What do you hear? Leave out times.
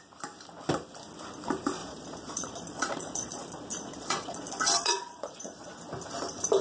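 A dog licking and nosing a plastic slow-feeder bowl for the last of its food: irregular clicks, knocks and scrapes as the bowl bumps and slides on a tile floor.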